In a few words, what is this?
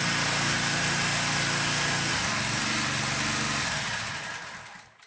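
pressure washer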